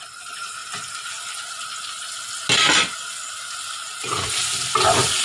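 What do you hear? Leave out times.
Bottle gourd and potato pieces sizzling in hot oil in an iron kadai, stirred with a steel spatula that scrapes and knocks on the pan.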